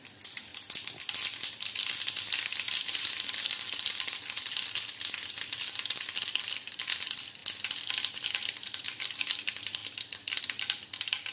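Mustard seeds spluttering in hot coconut oil in a small pan as a tempering is fried: a dense crackle of tiny pops that builds up within the first second or two and keeps going.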